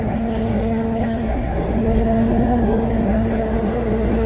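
Fire truck engine running steadily: a loud, even drone with a constant hum.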